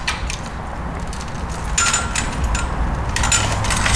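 Plastic wiring-harness connectors being handled and pushed into the back of a car stereo head unit: scattered clicks and rattles in small clusters, about two seconds in and again near the end, over a low steady rumble.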